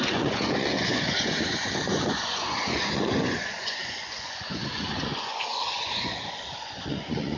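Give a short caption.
Traffic passing on a wet street.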